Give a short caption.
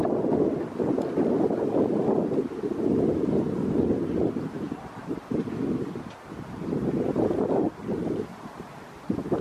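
Wind gusting across the camera microphone: a loud, low rushing noise that swells and drops.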